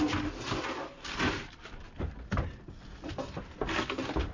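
Irregular knocks, bumps and scraping as a cut-out section of an old foam-insulated boat refrigerator is manhandled past the cabin's wooden joinery.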